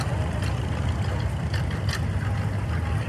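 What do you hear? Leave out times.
Antique Farmall tractor engine running steadily as the tractor drives past close by, a low, even rumble.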